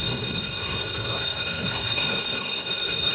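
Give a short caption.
Fabric hangar door's drive running as the door rolls up.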